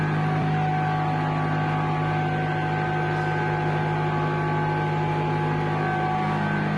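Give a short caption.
Concrete pipe-making machine and its feed conveyor running while concrete is placed into a vertical RCC Hume pipe mould.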